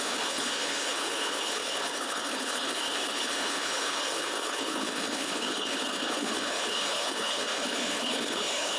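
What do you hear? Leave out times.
Handheld electric mixer running steadily, its wire beaters whipping egg whites in a stainless steel bowl toward a foamy meringue.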